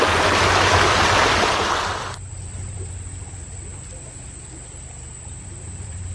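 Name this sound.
stream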